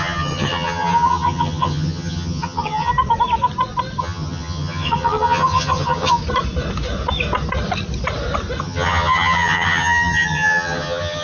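Chickens clucking in short repeated calls, with a longer rooster crow about nine and a half seconds in. Sharp little clicks fall between the calls.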